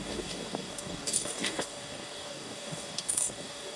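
A few light metallic clinks and wooden taps as a steel try square and chair parts are handled and set down, in small clusters with gaps between.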